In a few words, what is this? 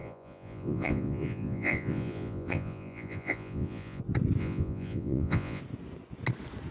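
pickaxe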